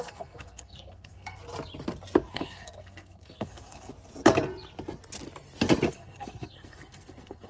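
Doberman eating raw food from a stainless steel bowl: wet chewing and lapping with many small clicks, and the metal bowl knocked sharply twice, about halfway through and a second and a half later.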